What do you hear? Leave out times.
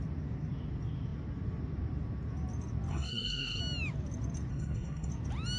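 A young kitten mewing.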